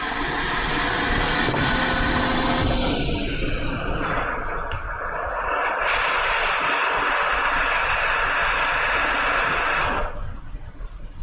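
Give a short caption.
Hot air rework station blowing a steady hiss of hot air onto a reballing stencil, melting solder paste into solder balls on a chip.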